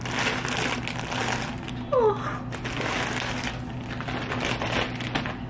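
Clear plastic bag crinkling and cardboard box rustling as a stuffed teddy bear is pulled out of a flower delivery box and unwrapped. About two seconds in there is a short falling vocal sound, and a steady low hum runs underneath.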